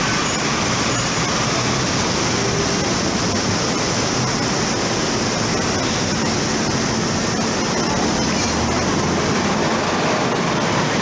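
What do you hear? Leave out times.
Steady city street ambience dominated by road traffic noise.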